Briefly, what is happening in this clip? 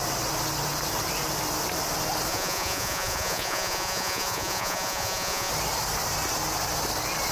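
Steady, high-pitched chorus of insects chirring in the trees at dusk. A few sharp taps or clicks cut across it.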